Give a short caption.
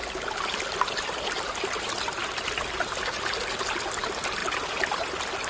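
A thin stream of water trickling from a miniature pump's spout into a small plastic pool, a steady splashing with small drips.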